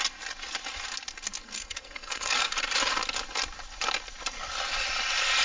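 Plastic food pouch crinkling as it is handled and opened. Near the end, dry instant rice pours from it into a cooking pot with a dense hiss.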